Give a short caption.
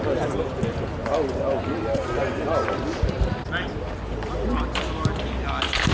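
A football struck sharply by boots several times.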